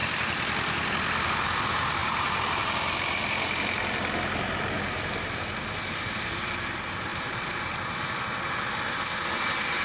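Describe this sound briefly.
Engines of vintage farm tractors running at low speed as they drive past one after another, a steady, even engine beat.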